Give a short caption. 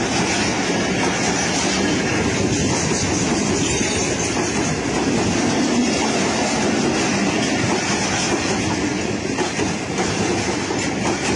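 Pakistan Railways passenger coaches of an express train running past at speed close by: a loud, steady rush of wheels on rails with a clickety-clack over the rail joints.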